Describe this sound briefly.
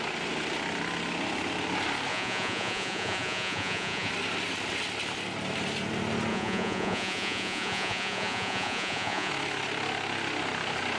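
Large truck-mounted wood chipper and its grapple loader running, engines droning steadily while branches are fed into the feed roller and chipped.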